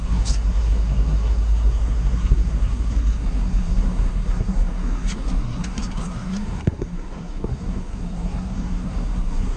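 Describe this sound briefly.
UAZ-452 'Bukhanka' van driving along, heard from inside the cab: its engine runs with a steady low drone that shifts slightly in pitch now and then, with a few light clicks and rattles.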